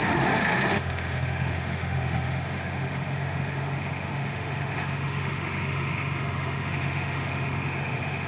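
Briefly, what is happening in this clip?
Kubota rice combine harvester's diesel engine running steadily as it cuts and threshes rice.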